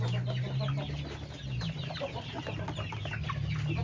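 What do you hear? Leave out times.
Flock of kampung (Indonesian native) chickens clucking steadily while they peck feed at a hanging feeder.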